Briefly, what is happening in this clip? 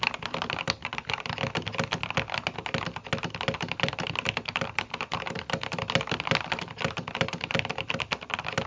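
Fast, continuous typing on a tenkeyless mechanical keyboard: a dense, unbroken stream of keystrokes.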